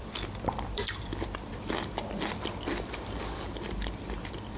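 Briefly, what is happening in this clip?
Close-miked mukbang eating sounds: quiet chewing and mouth noises on spoonfuls of broccoli cream soup, with scattered small clicks and smacks.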